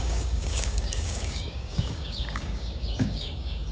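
A European goldfinch twittering faintly in short high chirps, the run starting about one and a half seconds in, with a couple of soft knocks.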